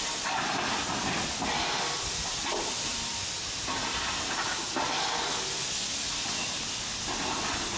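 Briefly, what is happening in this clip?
Standing steam locomotive (Puffing Billy's NA-class tank engine 6A) hissing steam at rest.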